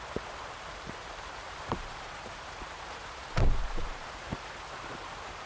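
Someone getting into a car: a few light taps over a steady faint hiss, then a short cluster of thuds about three and a half seconds in as a shopping bag is set inside and a man settles into the passenger seat.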